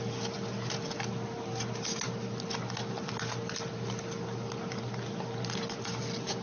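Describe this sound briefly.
Origami paper crinkling and crackling as it is folded and opened out by hand: scattered small sharp clicks.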